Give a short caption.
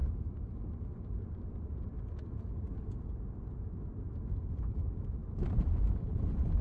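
Passenger van driving, heard from inside the cabin.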